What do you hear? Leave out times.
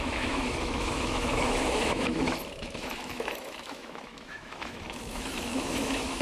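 Mountain bike riding fast down a dirt downhill trail: tyres rumbling over the ground, and the bike knocking and rattling over bumps and roots, with wind buffeting the camera microphone.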